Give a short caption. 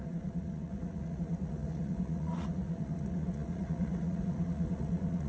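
Steady low hum from a tabletop sound filmstrip viewer running between narrated frames.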